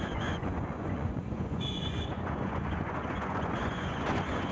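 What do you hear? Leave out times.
Wind buffeting the microphone on a moving motorcycle, over the bike's engine and road noise.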